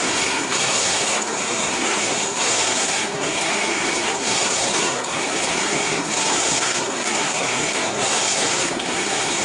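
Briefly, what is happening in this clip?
Flatbed direct-to-garment T-shirt printer running, its print-head carriage sweeping back and forth over the shirt on the platen.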